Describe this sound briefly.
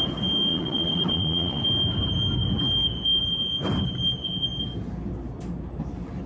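Light-rail train's door-closing warning buzzer.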